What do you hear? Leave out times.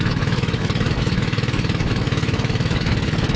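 Motorized outrigger boat's engine running steadily while the boat is underway.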